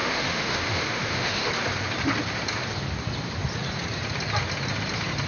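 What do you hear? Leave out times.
Wind rustling steadily through a bamboo grove.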